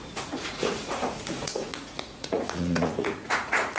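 Audience clapping, scattered and uneven at first and growing denser near the end.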